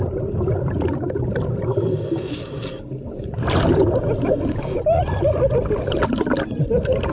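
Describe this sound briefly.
Underwater scuba breathing through a regulator: hissing inhalations and rumbling, gurgling exhaled bubbles, with a few short rising and falling tones.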